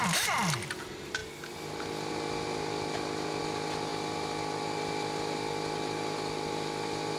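Impact wrench buzzing for under a second as it spins a lug nut off, its pitch falling as it winds down. From about one and a half seconds in, a steady hum of held tones takes over.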